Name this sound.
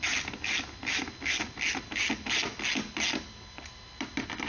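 ratchet wrench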